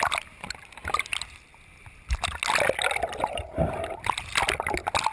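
Sea water splashing and gurgling around the camera housing in irregular surges as it breaks through the wash of waves at the surface and dips underwater.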